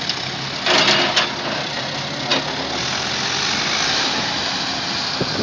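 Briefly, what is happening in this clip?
Construction machinery running with a steady engine hum, broken several times by loud knocks and clattering.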